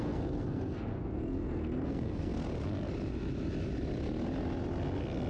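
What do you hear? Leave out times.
KTM 450 single-cylinder four-stroke dirt bike engine running hard, its note rising and falling as the throttle works through the dunes.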